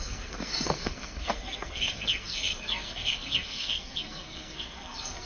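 Birds chirping: quick runs of high calls at the start and near the end, and a dense stretch of chirps from about one and a half to four and a half seconds in.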